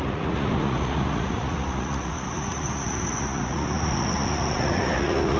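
Steady rush of road traffic on a dual carriageway, getting a little louder near the end.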